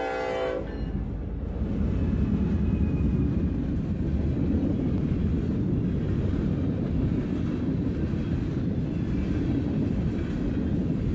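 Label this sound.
freight train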